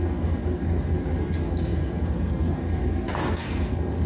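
Small clinks of a metal spoon against a small cup as cinnamon is knocked into a glass bowl, then a louder clatter a little over three seconds in as the cup and spoon are set down on a stainless steel table. A steady low hum runs underneath.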